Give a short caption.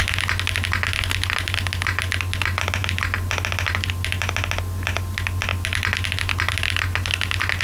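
Continuous fast typing on a Graystudio Space 80 Apollo mechanical keyboard with lubed Holy Boba tactile switches, an FR4 plate and GMK keycaps: a dense stream of key clacks with a couple of brief pauses. A low steady hum runs underneath.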